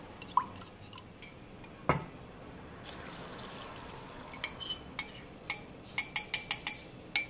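Clinks of a stirrer against a glass mug of cornstarch slurry, a dull knock, then a wire whisk ticking quickly against the sides of a metal saucepan of sauce near the end.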